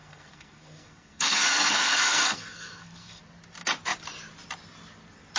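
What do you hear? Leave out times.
Power tool run in four bursts.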